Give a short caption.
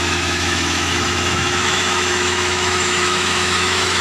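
Passing truck traffic: large diesel truck engines running under load.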